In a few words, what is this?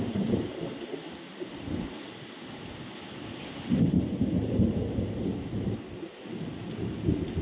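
thunderstorm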